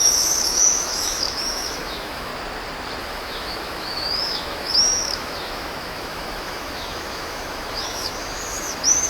Sound effects > Animals
250710 20h16 Esperaza - Focusing on birds MKE600
Subject : Recording birds from Av. René Cassin in Esperaza. Sennheiser MKE600 with stock windcover P48, no filter. Weather : Processing : Trimmed in Audacity.